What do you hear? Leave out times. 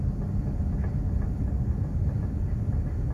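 Steady low rumble of a container ship under way, heard on board from its engine and machinery, with a constant hum running through it.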